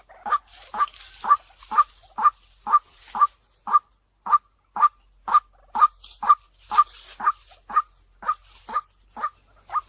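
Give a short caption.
White-breasted waterhen calling.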